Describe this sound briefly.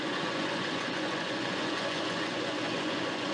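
1918 Willey friction-drive drill press running steadily under load: its electric motor and friction drive turning a twist drill just over 5/8 inch that bores through a steel piece and into the wooden board beneath.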